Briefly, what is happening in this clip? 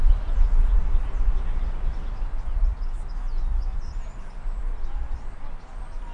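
Outdoor ambience: a low, uneven rumble of wind on the microphone, with faint bird chirps high above it.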